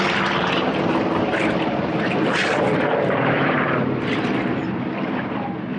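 The two Pratt & Whitney R-2000 radial piston engines and propellers of a de Havilland Canada DHC-4 Caribou droning as it banks overhead. The sound is loudest about two and a half seconds in, then fades toward the end.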